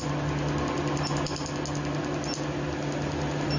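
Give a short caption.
Q-switched tattoo-removal laser firing rapid pulses on the skin: a fast, steady run of snapping clicks over the steady hum of the laser unit.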